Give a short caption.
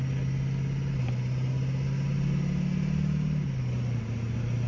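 A race car's engine idling.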